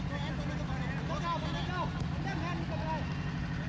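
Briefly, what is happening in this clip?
Outdoor football-game ambience: scattered distant shouts from players over a steady low rumble, with a few sharp thumps of the ball being kicked.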